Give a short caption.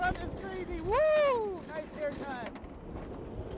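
Roller coaster riders screaming and whooping.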